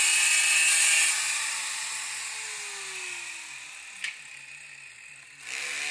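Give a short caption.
Power tools running on a construction job site, in short clips cut together, so the sound changes abruptly a few times; in one clip a tool's pitch falls as it winds down.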